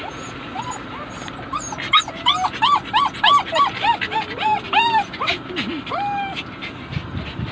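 Poodle whining in a quick run of short, high, rising-and-falling cries, several a second from about one and a half seconds in to nearly six, then a few more spaced out near the end. The dog is crying for its owner, who has left it in the car.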